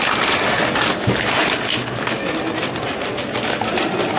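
Plastic courier mailer bag rustling and crinkling faintly as it is snipped open with scissors and handled, in short, scattered rustles and snips.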